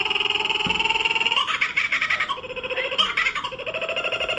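Recorded kookaburra call played through a phone's speaker: a fast run of repeated cackling notes, with two louder harsh bursts partway through.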